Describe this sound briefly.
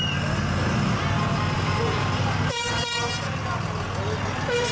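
Parade vehicles rolling past with a steady engine hum.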